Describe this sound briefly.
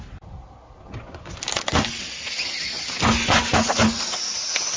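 Car tyre crushing hard, brittle objects on asphalt.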